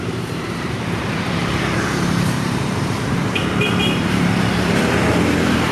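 Traffic noise from a road vehicle driving past, its engine hum and tyre noise growing louder over the last few seconds.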